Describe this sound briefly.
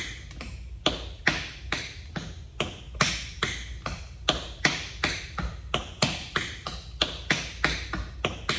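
Tap shoes striking a wooden floor in repeated paradiddle steps.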